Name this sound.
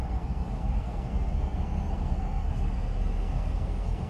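minibus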